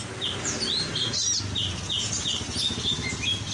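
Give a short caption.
Sogok ontong sunbirds singing, with rapid, high-pitched chirps and twittering trills in repeated bursts.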